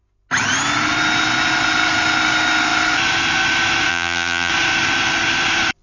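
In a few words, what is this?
food processor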